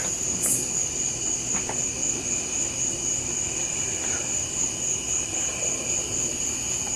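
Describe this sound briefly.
Night insects calling.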